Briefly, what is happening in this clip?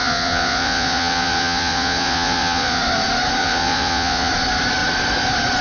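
FPV quadcopter's electric motors and propellers whining steadily, the pitch wavering gently up and down with throttle, heard close up from the drone itself.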